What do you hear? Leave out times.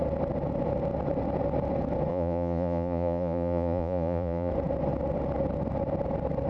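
Van's RV-6 light aircraft's piston engine and propeller running steadily on approach, heard from inside the cockpit as a constant drone.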